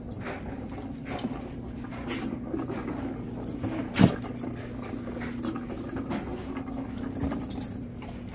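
A dog nosing and pushing a treat-filled rubber Kong toy around on carpet, with scattered short knocks and clicks as the toy bumps against furniture. The loudest knock comes about four seconds in.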